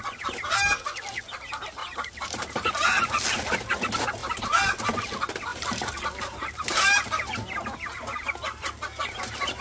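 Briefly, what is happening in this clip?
A flock of young Ayam Cemani chickens clucking, with many short calls coming irregularly one after another.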